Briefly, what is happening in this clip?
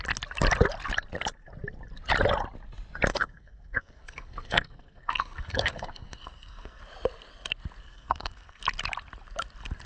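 Sea water splashing and gurgling in irregular surges.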